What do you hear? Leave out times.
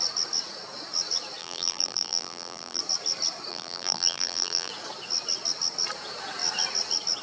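An insect chirping steadily in the forest.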